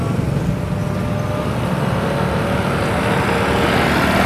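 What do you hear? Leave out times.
Road traffic: a steady rumble of cars.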